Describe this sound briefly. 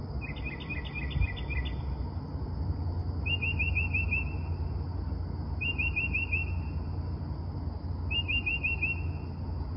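Northern mockingbird singing at night.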